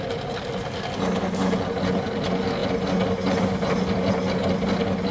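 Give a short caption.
Milling machine running with a module-4 gear-milling cutter cutting a tooth space into a worm-wheel blank: a steady machine hum with the grind of the cut.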